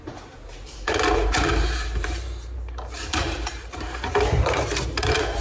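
Kitchen clatter: sharp knocks and clinks of things being handled and set down on the counter, the loudest cluster about a second in, then single knocks every second or so. A low steady hum runs underneath from about a second in.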